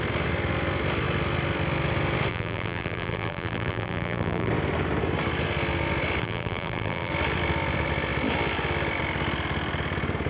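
KTM 250 EXC two-stroke dirt bike engine running while riding, its pitch rising and falling with the throttle. A brief knock about eight seconds in.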